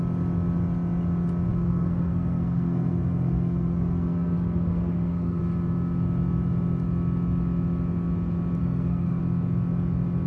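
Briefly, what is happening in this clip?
Boeing 777-200ER jet engine heard from inside the cabin: a steady hum at taxi power.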